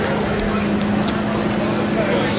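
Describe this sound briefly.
Indistinct voices of people talking around the microphone, over a steady low hum.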